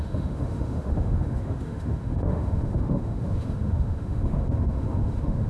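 Aerial fireworks going off: a dense run of low booms, with sharper bangs about two and a half seconds in and again near the end.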